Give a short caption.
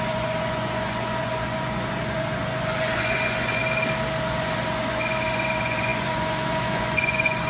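An engine runs steadily, with a constant high whine over its low hum.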